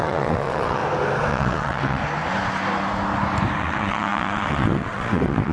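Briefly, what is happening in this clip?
A motor vehicle running close by.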